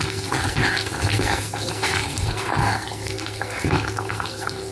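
Wooden spoon stirring a thick stew in a stainless steel pot, with a few faint knocks and scrapes against the pot, the clearest about two and a half and four seconds in, over a low steady hum.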